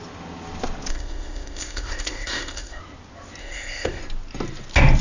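Metal clinking and rattling of hand tools against suspension hardware, then one sharp metallic knock about five seconds in.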